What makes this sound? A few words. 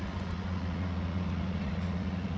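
motor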